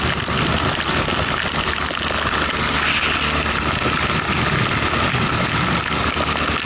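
Heavy downpour pelting an inflatable boat and the river, a steady dense hiss and crackle, with an outboard motor running steadily underneath.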